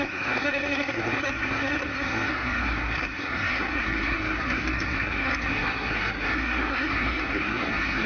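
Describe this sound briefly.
Ford Fiesta rallycross car's engine heard from inside the cockpit, its revs rising and falling as it races, with road and tyre noise.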